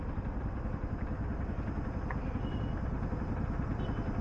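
Motorcycle riding at cruising speed: steady engine and road noise with wind rumbling over the microphone.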